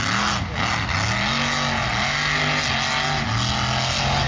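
Mud truck engines revving hard, their pitch rising and falling several times over a steady rushing noise.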